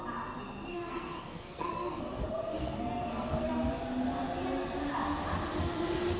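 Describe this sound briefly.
Tobu 30000 series electric train pulling out of the station, its inverter and traction-motor whine rising steadily in pitch as it gathers speed, over wheel and rail noise.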